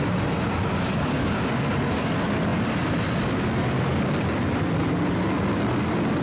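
Several BriSCA F1 stock cars racing round an indoor arena track, their engines running together as a loud, steady, dense din.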